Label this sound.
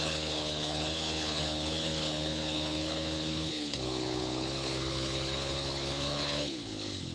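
dirt bike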